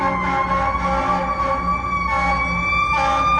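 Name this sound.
fire truck siren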